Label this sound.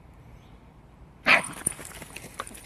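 dog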